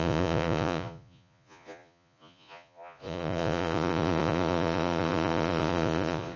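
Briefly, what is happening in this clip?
Singer Talent domestic sewing machine stitching a straight seam at a steady speed.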